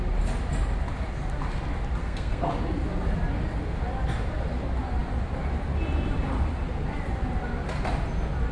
Taipei Chang Gung Memorial Hospital, Taipei City - walking into the hospital
Songshan District, 台北長庚醫院, 29 October 2012